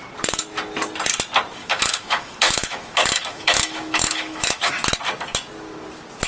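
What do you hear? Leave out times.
Socket ratchet wrench clicking as it is worked back and forth on a side-step mounting bolt under a pickup truck.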